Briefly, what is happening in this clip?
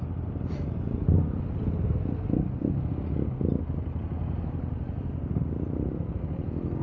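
Yamaha MT-15's single-cylinder engine running at low speed.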